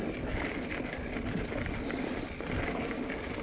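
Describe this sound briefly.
Mountain bike riding along a dirt singletrack: a steady rolling noise from the tyres on the trail, with frequent short knocks and rattles from the bike over bumps.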